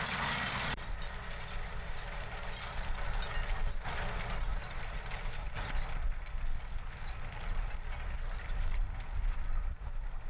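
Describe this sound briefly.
Claas Xerion 12.650 tractor working under load, pulling a Kelly chain disc harrow through stubble: a steady engine rumble under the dense clattering rattle of the harrow's disc chains.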